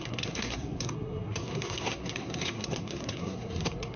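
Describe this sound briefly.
Stamp and die-set packaging being handled and opened: irregular small crinkles, clicks and ticks.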